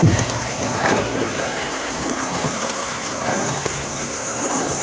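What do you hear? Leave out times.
Hornby Rocket OO-gauge model locomotive running on its track: a faint, steady running noise of its small motor and wheels on the rails.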